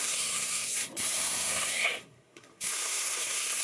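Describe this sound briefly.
Pneumatic impact wrench hammering on a bolt of an automatic transmission housing in repeated bursts.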